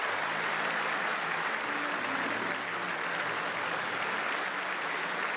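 A crowd applauding with steady, dense clapping.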